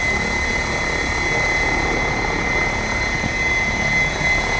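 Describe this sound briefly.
Assault 700 electric RC helicopter hovering at low head speed (about 1100 rpm): a steady whirring rotor noise with a thin, steady high whine running through it.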